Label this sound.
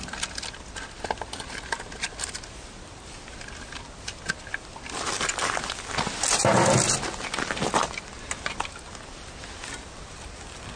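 bean sprouts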